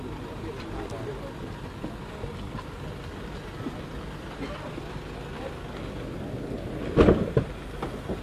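A van's sliding side door slammed shut about six and a half seconds in: one loud thud with a smaller knock just after it, over a background murmur of voices.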